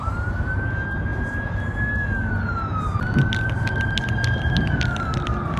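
Emergency vehicle siren wailing: the tone rises and holds, slides down, rises again and holds, then falls away near the end. Underneath is a steady rush of traffic noise with a few light clicks in the second half.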